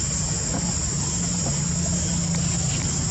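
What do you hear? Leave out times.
Steady high-pitched insect drone, like crickets, over a low steady rumble, with a few sharp clicks scattered through.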